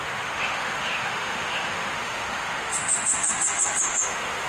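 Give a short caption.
Orange-bellied flowerpecker calling.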